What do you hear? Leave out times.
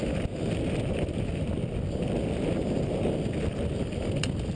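Wind buffeting an action camera's microphone during a fast mountain-bike descent, a steady low rushing, with the tyres rumbling over loose gravel and an occasional faint click.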